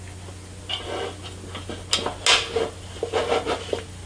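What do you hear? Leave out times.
Small headlight pieces being pressed and popped into the grille of a pressed-steel toy truck cab, with light rubbing and scraping of the cab on a wooden bench. Sharp clicks mark the pieces going in.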